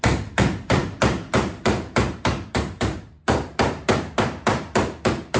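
Panel-beating hammer striking the steel sheet metal of a car's rear wheel arch, a steady run of sharp metallic blows about three a second with a brief pause a little past halfway. The blows are knocking down high spots in the panel.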